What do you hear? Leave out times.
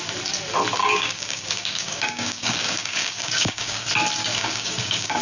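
Chopped shallots, curry leaves and mustard seeds sizzling in hot coconut oil in a steel wok, with scattered crackles and pops, while a wooden spatula stirs them around the pan.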